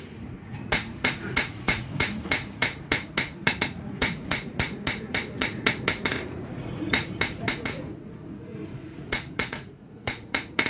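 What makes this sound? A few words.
hammer on anvil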